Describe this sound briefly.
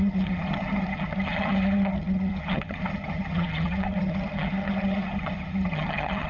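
Water rushing and splashing against the hulls of a catamaran sailing fast through choppy waves, with wind buffeting the microphone and a steady low hum underneath.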